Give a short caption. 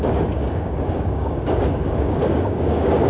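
Hankyu 7300-series electric train with a Toyo IGBT inverter, heard running from inside: a continuous rumble with wheels clicking irregularly over rail joints.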